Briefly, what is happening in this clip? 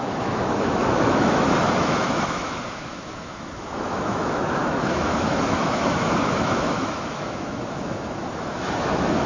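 Ocean surf: waves breaking and washing in.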